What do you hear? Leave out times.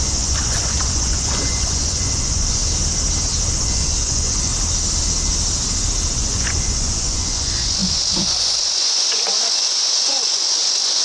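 Steady, high-pitched shrilling of summer insects.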